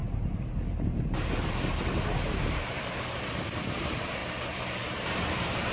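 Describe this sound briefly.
Fire boat's engine running with a steady low hum.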